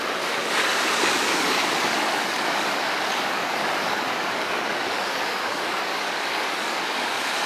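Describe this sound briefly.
Sea surf washing and breaking against a rocky shore: a continuous rush of water that swells up several times as bigger waves hit the rocks.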